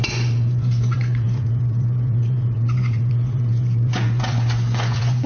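Eggs cracked against the rim of a stainless steel mixing bowl: sharp taps and clinks near the start and again about three and a half seconds in, over a loud steady low hum. A short tone rises and falls in pitch near the end.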